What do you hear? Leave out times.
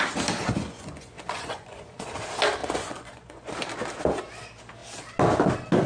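Cardboard packing inserts being handled and pulled out of a cardboard shipping box.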